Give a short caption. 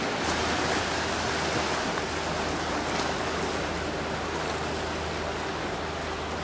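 Small waves washing against a rocky shore: a steady surf wash with a little wind.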